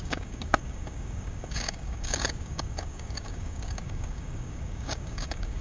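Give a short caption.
Small clicks and light handling noises from hands fitting parts into a gauge panel.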